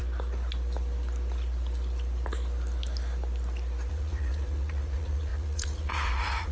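A child's mouth close to the microphone while eating yogurt: soft wet lip smacks and small clicks, with a short breathy rush about five and a half seconds in, over a steady low hum.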